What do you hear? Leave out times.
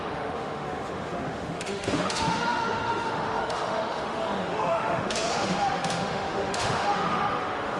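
Kendo bout: bamboo shinai cracking sharply against each other and on armour.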